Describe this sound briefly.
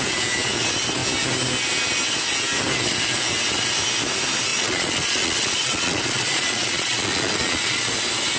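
Angle grinder with a cutting disc grinding a shallow groove into the steel shell of a refrigerator's hermetic compressor, a steady, loud grinding.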